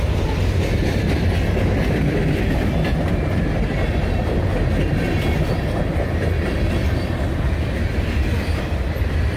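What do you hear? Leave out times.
Freight train's covered hopper cars rolling past close by: a steady, loud rumble of steel wheels on rail with scattered clicks as the cars pass.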